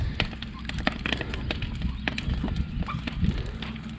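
Bonfire of torn-down chicken coop wood crackling, with irregular sharp pops over a low steady rumble.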